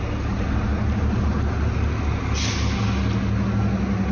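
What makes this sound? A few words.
bus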